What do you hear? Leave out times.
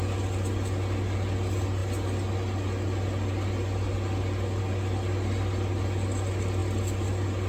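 Steady low hum over faint background noise, with a few faint, scattered scraping ticks from a Mora knife shaving a small wooden handle.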